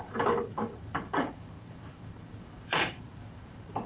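Hand tools being handled in a shop: a few short rattles and scrapes, then one sharp clack about three seconds in, and a faint tap near the end.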